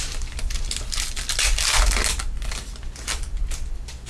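Crinkling and tearing of a foil Panini Prizm baseball card pack wrapper as it is ripped open and handled. The crackling is loudest about two seconds in.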